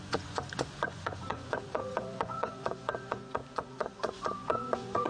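Cleaver chopping garlic cloves on a wooden chopping block: quick, even knocks at about four a second.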